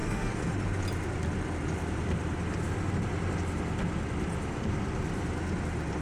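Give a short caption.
Steady car cabin noise while driving on a snow-covered highway: engine and road noise with a continuous low hum.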